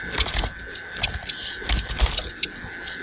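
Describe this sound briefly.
Typing on a computer keyboard: irregular runs of quick key clicks with short pauses between words.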